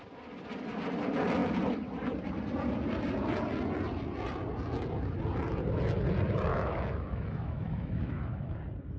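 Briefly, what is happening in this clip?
Eurofighter Typhoon's twin EJ200 turbofans at high power on a display pass.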